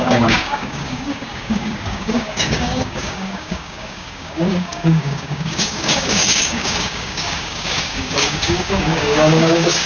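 Cloth rustling and flapping as two people shake out and pull on surgical scrubs, the busiest rustling a little past the middle, with short low murmured voices in between.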